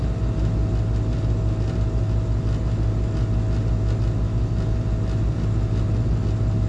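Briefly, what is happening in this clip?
R22 heat pump outdoor unit running just out of defrost, its compressor giving a loud, steady hum with a constant thin higher tone above it.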